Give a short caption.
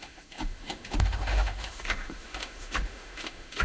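Hydraulic bottle jack being pumped to lift the caravan wheel.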